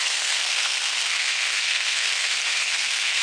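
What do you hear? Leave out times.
Grouper pieces deep-frying in hot oil in a wide, flat metal pan: a steady, dense sizzle.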